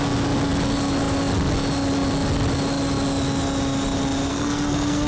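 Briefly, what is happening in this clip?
Skyhunter RC plane's electric pusher motor and propeller, picked up by the onboard camera: a steady, loud hum with wind rushing over the microphone.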